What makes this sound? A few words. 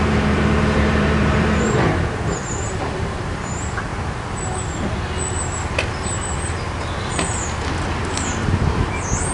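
bird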